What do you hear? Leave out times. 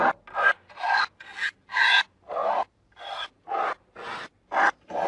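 Rusty iron lock parts dragged and scraped across a tabletop.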